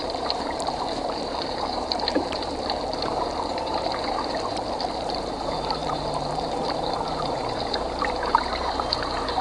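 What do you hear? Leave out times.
Aquarium water trickling and bubbling steadily, with scattered small bubble pops.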